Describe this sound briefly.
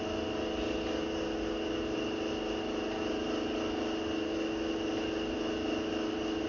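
Steady mechanical hum with several steady tones, unchanging throughout.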